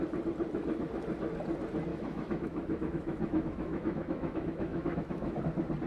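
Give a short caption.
Baldwin 4-6-2 Pacific steam locomotive at work hauling a train of coaches, its exhaust beat and the running of the train on the rails growing a little louder as it passes.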